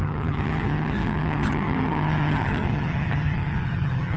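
A motor vehicle driving past on the road, its engine and tyre noise swelling through the middle and easing off near the end.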